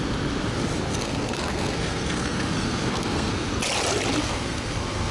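Short splash of water in shallow river water about four seconds in, as a hand dips in at the bank. It sits over a steady low rumble.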